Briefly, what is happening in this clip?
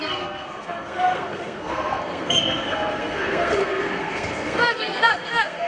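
Mixed voices of spectators and coaches echoing around a gymnasium, with frequent short squeaks and a few thuds from the wrestling on the mat.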